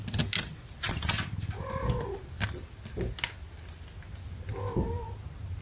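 A young kitten mewing twice, two short calls about three seconds apart, among sharp clicks and scratchy rustles from kittens scrambling over a plush toy. The clicks and rustles are the loudest sounds, most of them in the first half.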